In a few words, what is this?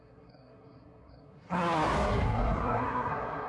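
sound effect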